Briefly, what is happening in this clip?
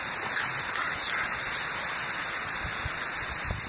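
Steady high-pitched hiss with a fast, even flutter, and scattered low rumbles from the phone being moved. No calls from the cranes stand out.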